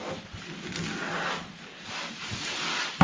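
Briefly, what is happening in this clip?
Thin, dry strips of peeled-off plywood veneer being torn and crumpled by hand.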